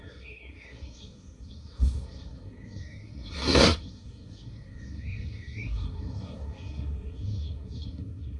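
A single short hiss of a hand trigger sprayer spritzing garlic-oil mix onto lily plants, about three and a half seconds in, with a soft knock just before it. Birds chirp throughout, and wind rumbles low on the microphone.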